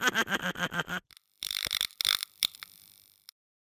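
A woman laughing: a quick run of short laughs for about a second, then breathier, hissing bursts that trail off and stop about three and a half seconds in.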